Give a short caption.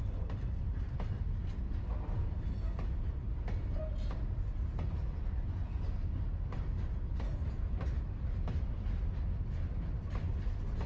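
Freight train wagons running on the track: a steady heavy rumble with a continuous clatter of wheel clicks over the rail joints.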